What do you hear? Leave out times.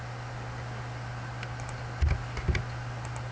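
Computer keyboard keystrokes and mouse clicks.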